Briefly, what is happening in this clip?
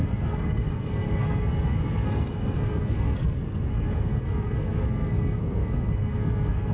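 Jet airliner engines at takeoff power during the takeoff roll, heard from inside the cabin: a loud, steady rumble with a steady whine above it.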